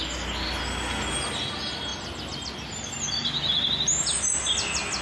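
Steady outdoor background noise, with small birds chirping in quick high-pitched series from about one and a half seconds in.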